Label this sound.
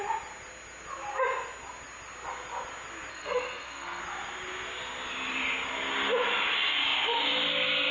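dog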